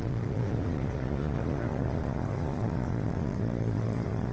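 Motorcycle engine running at a steady pitch under a constant rushing noise, with no change in revs.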